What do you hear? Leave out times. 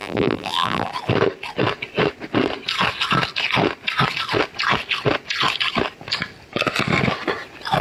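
Close-miked crunching and chewing of a large, thin, crisp star-shaped cookie, with rapid crackling crunches and short pauses between bites.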